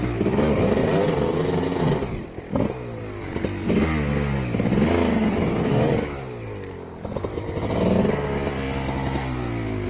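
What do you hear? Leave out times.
Off-road dirt bike engine revving up and down without pause on a steep rocky climb.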